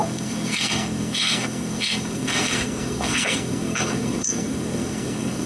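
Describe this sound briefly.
Bicycle bottom bracket cup being unscrewed by hand from the frame's threaded bottom bracket shell.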